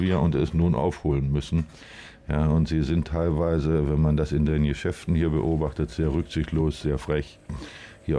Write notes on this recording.
Produktion: Deutschlandradio Kultur/Norddeutscher Rundfunk 2009